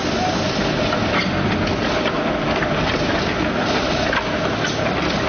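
Truck-mounted concrete mixer pump running: a steady mechanical din with a held hum, and scattered clicks and knocks as concrete works through the mixer and hopper.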